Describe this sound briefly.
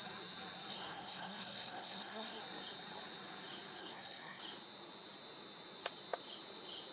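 Chorus of forest insects.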